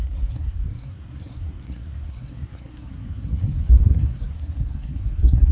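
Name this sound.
cricket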